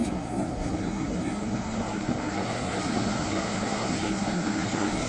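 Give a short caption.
Steady low rumble of a large cruise ship, Royal Caribbean's Odyssey of the Seas, under way as it pulls away from the dock.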